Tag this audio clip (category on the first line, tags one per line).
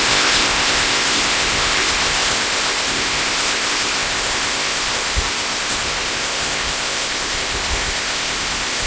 Soundscapes > Nature
ambience
birds
rural
rain